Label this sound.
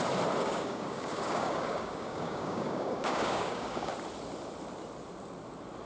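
ocean waves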